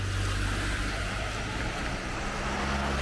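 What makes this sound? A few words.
car engine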